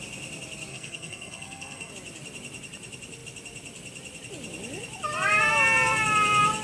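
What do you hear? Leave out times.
Domestic cats yowling at each other in a fight standoff: faint, low, wavering yowls rising and falling.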